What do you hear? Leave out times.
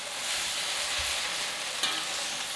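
Water spinach (kangkung) sizzling in hot oil in a wok as it is tipped in and stir-fried, with a metal spatula scraping and clicking against the wok.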